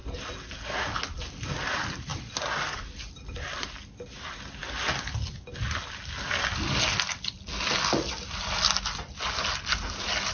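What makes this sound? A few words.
kneading dough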